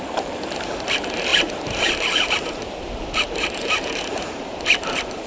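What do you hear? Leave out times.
A river running over rocks, with several short rasping bursts of line being pulled from a baitcasting reel's drag as a large Arctic char runs.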